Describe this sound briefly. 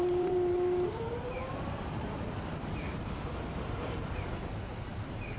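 Diesel city buses and cars moving through street traffic.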